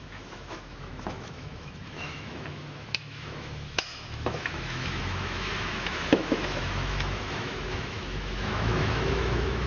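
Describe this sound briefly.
Scattered sharp metallic clicks and taps of hand tools being handled under a truck, a few at a time.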